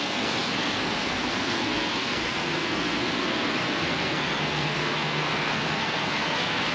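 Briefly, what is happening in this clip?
Steady hiss of rain and car tyres on wet city streets, over a low hum of passing traffic.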